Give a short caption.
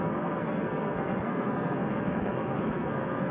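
Paramotor trike engine running steadily in flight with wind rush.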